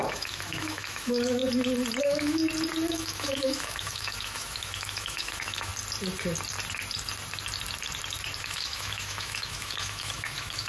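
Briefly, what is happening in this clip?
Sliced onions sizzling and crackling in hot rapeseed oil in a frying pan.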